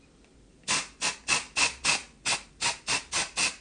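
Aerosol can of Girlz Only dry shampoo sprayed in about ten short hissing bursts, about three a second, starting about a second in.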